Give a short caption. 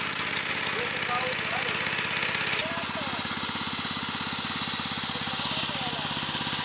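Small stationary engine running steadily, turning a chain-and-sprocket drive to the wooden rollers of a sugarcane crusher.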